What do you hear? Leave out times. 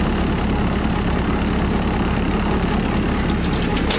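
Kubota B2650 tractor's diesel engine running steadily.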